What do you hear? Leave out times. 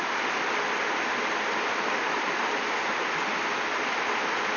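Steady rushing of a nearby stream, an even hiss of water with no change throughout.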